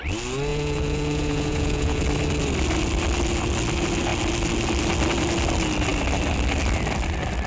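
FPV drone's electric motor and propeller spooling up from a stop in about half a second, then running at a steady high buzz. Its pitch eases down slightly about two and a half seconds in and starts to drop near the end as the throttle comes back.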